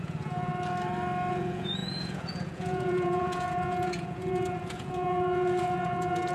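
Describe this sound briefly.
Electric locomotive horn of an approaching goods train, sounded in several blasts.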